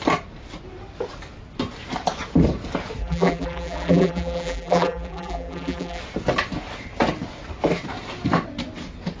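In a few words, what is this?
running water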